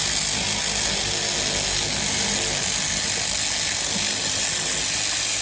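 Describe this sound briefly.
Clicks and knocks of a hex-bit socket and extension being fitted to a high-pressure fuel pump mounting bolt.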